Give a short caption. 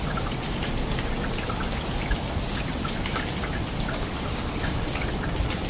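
Steady heavy rain falling on rainforest foliage, with many close individual drops striking leaves as short sharp ticks over an even wash of rain.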